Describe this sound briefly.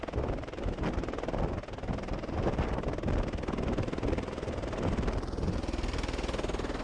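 Helicopter running on the ground with its main rotor turning, a steady rapid beating of the blades over turbine noise.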